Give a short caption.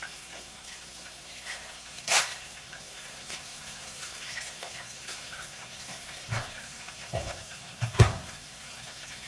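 Milkfish frying in hot oil, a steady sizzle, with a few sharp knocks of utensils or cookware.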